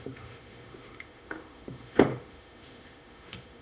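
Wooden rolling pin rolling out paratha dough on a glass board, with a few light knocks of wood on glass; the loudest knock comes about two seconds in.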